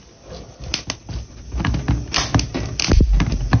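Black 3D-printed plastic parts joined with CA glue creaking and clicking as they are forced by hand to test the glue joint. Louder cracks come a little past two seconds and about three seconds in.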